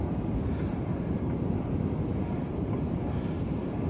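Steady rushing noise of a fat-tyre electric bike riding across wet beach sand: wind buffeting the microphone, mixed with the rolling of the tyres.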